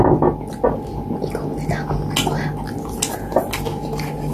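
Mouth sounds of a person chewing toasted garlic bread with avocado spread: a few soft, scattered clicks and smacks over a faint steady hum.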